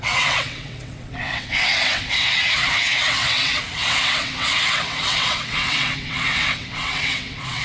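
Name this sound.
bird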